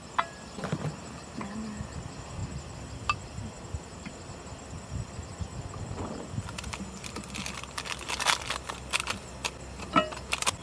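Intermittent clinks and knocks of a cooking pot and utensils, scattered thinly at first and then in a busier cluster of clatter about seven to nine seconds in and again near the end.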